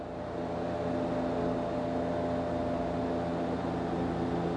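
Steady mechanical hum with several constant tones. Over it a soft rushing noise rises about half a second in and holds steady as motor oil is poured from a jug through a funnel into the engine's oil filler.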